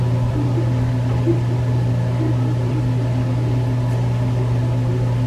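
Bathroom exhaust fan running with a steady low hum.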